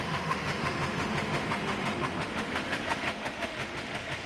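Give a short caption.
WDG 3A diesel-electric locomotive, with an ALCO-design 16-cylinder engine, running under power as it approaches and passes with a fast, regular throb.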